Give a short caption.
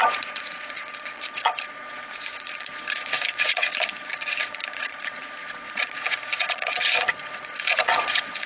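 Irregular small metallic clicks and ticks of hand tools, wire and fittings as safety wire is fitted to an RC jet's fuel-line connections.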